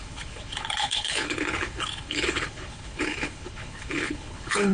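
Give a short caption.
A person biting into and chewing a kettle-cooked potato chip.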